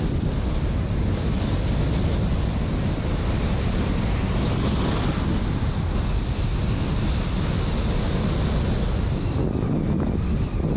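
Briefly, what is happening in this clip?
Steady wind rumble on the microphone with road noise from a moving car.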